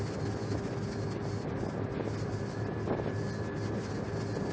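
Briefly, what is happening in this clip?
A pilot boat's engines running steadily, heard on board: a constant low hum with a thin steady whine above it, over a hiss of wind and water.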